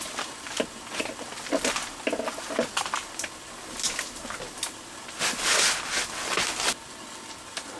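Handling noise: an irregular run of clicks, knocks and rustles as equipment on a case is handled, stopping about six and a half seconds in. Near the end a faint tone comes in that wavers up and down.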